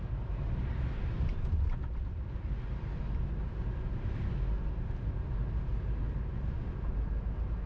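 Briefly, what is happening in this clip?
Inside a moving lorry cab: steady low drone of the engine with tyre and road noise on a wet road.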